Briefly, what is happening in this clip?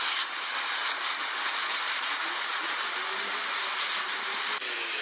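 A few light metal clicks and taps.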